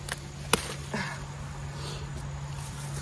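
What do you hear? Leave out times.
Green bell peppers being picked, their stems snapping off the plant in a few short sharp clicks.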